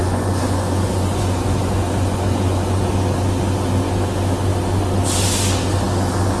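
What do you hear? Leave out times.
Steady low hum of factory machinery.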